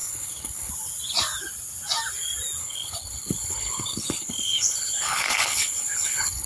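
Insects buzzing steadily at a high pitch, with scattered faint rustles and a short louder noise about five seconds in.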